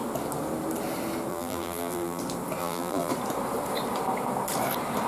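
Wooden chopsticks picking apart grilled eel on a ceramic plate, with two sharp clicks against the plate, one about three seconds in and one at the end, over soft wet eating sounds.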